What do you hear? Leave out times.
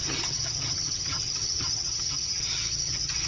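Crickets chirping steadily at a high pitch, with scattered small clicks and crinkles from fingers picking food off aluminium foil.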